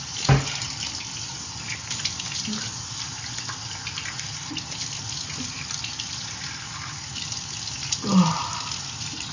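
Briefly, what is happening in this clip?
Bathroom sink faucet running steadily into the basin during tooth brushing.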